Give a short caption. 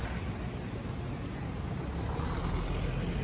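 City street traffic: the steady low rumble of cars and taxis' engines moving along the road, with a crowd's voices in the background.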